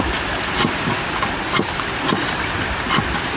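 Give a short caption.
Heavy cleaver chopping vegetables on a wooden cutting board.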